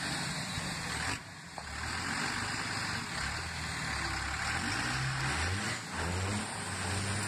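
2001 Dodge Ram's 5.9 L Cummins turbo-diesel straight-six working hard under load as the truck pulls against a strapped dumpster, with its rear tyres spinning on gravel. The engine note dips twice and then climbs. There is a sharp crack just before the end.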